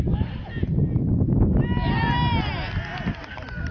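Players' voices shouting on a football pitch, rising to loud, high-pitched shouts about halfway through as the ball goes into the net, over a heavy low rumble of wind on the microphone.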